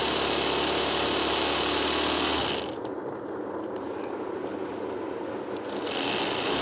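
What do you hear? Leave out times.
Sewing machine running fast for free-hand kadai embroidery, the needle stitching in a rapid steady buzz.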